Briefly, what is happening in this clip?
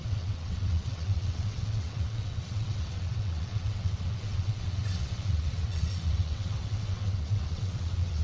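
Freight cars rolling past on the rails with a steady low rumble.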